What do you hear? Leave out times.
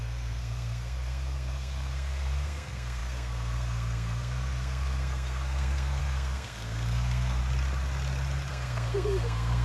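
Daihatsu off-road 4x4's engine pulling uphill on a snowy track, its pitch rising and falling with the throttle.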